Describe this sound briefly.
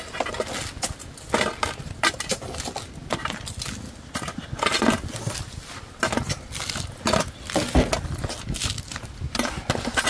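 Crisp toasted flatbread being broken and torn into pieces by hand over a metal tray, giving irregular small crackles and taps.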